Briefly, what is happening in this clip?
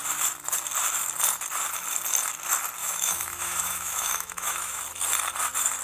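A handful of small metal charms shaken and stirred by hand in a shell bowl, a continuous jingling rattle.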